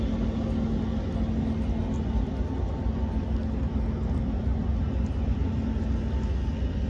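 A pilot boat's diesel engines running steadily at speed, a constant low drone.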